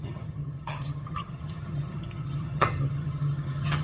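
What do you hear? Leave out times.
Scattered light clicks and knocks of food and serving utensils against a ceramic soup bowl as fish roe is put into the sour soup, about six in all, over a steady low hum.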